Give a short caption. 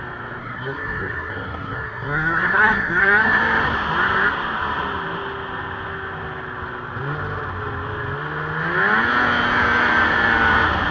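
Lynx 700 snowmobile engine running as it rides along a snow trail, its pitch climbing and dropping with the throttle in about four surges, over a steady rushing noise.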